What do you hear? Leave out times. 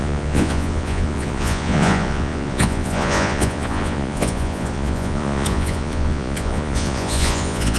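Oyster being shucked with an oyster knife on a foam cooler lid: scattered sharp clicks and scrapes of the steel blade working against the shell, over a steady low hum.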